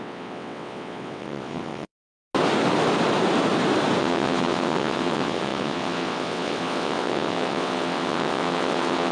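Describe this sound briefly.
Sea waves washing against a rock and concrete breakwater: a steady rushing noise.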